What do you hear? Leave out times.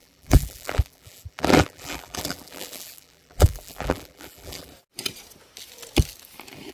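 A hoe chopping into soil around a bamboo shoot.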